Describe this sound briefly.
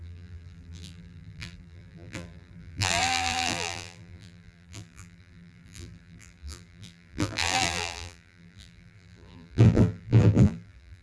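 A Metabo HPT cordless screwdriver backs out the small screws that hold a laptop's LCD panel in place.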